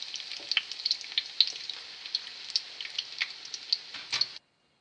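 Cauliflower patties frying in hot oil in a pan: a steady sizzle with frequent sharp crackles and pops, which cuts off suddenly about four and a half seconds in.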